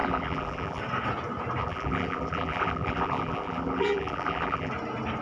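Steady engine and road noise inside a moving coach bus cabin, with one short horn toot about three and a half seconds in.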